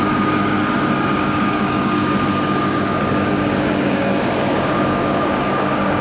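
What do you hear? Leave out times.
Tractor engine driving a wheat thresher, running steadily: a constant drone with a high steady whine above it whose pitch wavers slightly.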